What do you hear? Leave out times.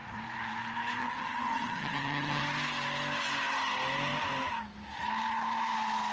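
A BMW E34 535's straight-six engine revs up and down hard while the car drifts, its rear tyres squealing and spinning.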